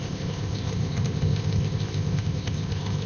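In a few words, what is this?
frying food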